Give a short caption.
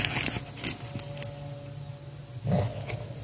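A baby capuchin monkey's fingers scratching and fumbling in a denim jeans back pocket at a wallet.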